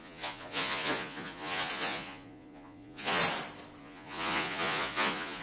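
Plastic bags of frozen ready-made pasta rustling and crinkling as one is put down and another is picked up, with a louder rustle about three seconds in.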